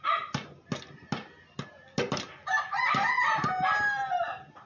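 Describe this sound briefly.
Popcorn kernels popping in a covered pan: irregular sharp pops through the whole stretch.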